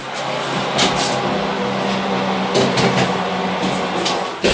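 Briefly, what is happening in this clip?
Kitchen oven being worked: a steady low fan hum swells up, with a couple of knocks.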